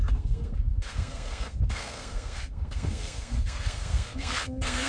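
A hand tool scraping and rubbing over cement in a series of strokes that start about a second in, each a hiss with short gaps between them.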